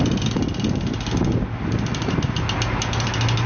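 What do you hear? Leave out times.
Hand-cranked teaser reel being wound in.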